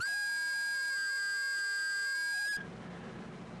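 A loud, steady whistle-like tone, held for about two and a half seconds and then cut off. Near the end a low, buzzy pitched sound with many overtones starts.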